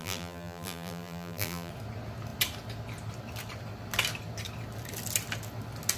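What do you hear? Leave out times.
Close-miked eating of snow crab legs: wet smacking and sharp clicking mouth and shell sounds scattered throughout.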